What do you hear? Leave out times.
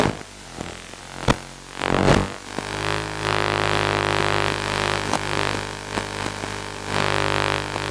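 Remote-control tank driving, heard through its onboard FPV camera's audio.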